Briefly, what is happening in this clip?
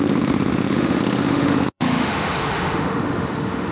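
Road traffic passing close by.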